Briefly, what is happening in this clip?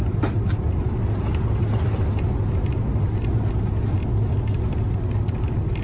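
Deep, steady rumble inside the cabin of an Airbus A350-900 rolling out on the runway just after touchdown: wheels and engines heard through the fuselage.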